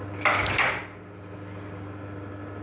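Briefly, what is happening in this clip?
Brush tufting machine at work.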